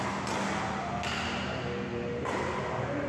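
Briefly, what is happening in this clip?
Badminton rackets striking a shuttlecock in rallies.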